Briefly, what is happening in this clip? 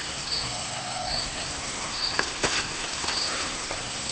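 Insects calling outdoors.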